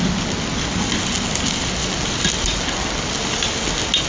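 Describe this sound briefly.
Meat-stuffed eggplants sizzling in a wire grill basket over charcoal embers.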